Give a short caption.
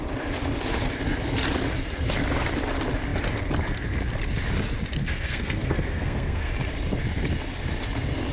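Mountain bike riding fast down a dirt forest trail: wind rushing over the action camera's microphone, with tyre noise and frequent short rattles and knocks of the bike over bumps.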